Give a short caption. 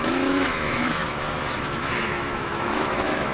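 Motocross bike engines racing on the track, the engine note revving up and dropping back again and again as the throttle is worked through the corners and gears.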